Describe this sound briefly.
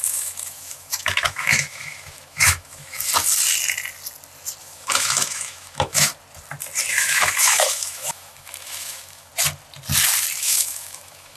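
Hands poking, squishing and stretching an icee slime studded with marshmallow beads, giving a string of sticky crackles and tearing pops.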